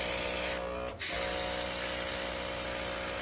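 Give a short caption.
Airbrush kit's small electric compressor humming steadily while the airbrush hisses, spraying temporary pet ink onto dog fur.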